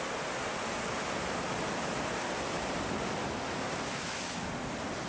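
Ocean surf surging through a narrow rock channel: a loud, steady rush of churning white water.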